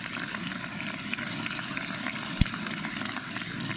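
Crowd noise in a large hall, a steady din with many small clicks and claps, and one sharp low thump about two and a half seconds in.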